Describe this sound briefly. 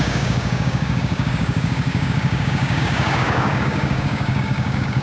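A 2014 Kawasaki Ninja 400 parallel-twin idling steadily with an even low pulse through its Sansei Racing aftermarket exhaust.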